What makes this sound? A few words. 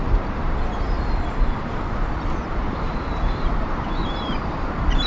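city ambience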